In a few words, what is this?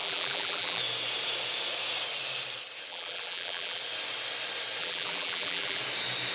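drill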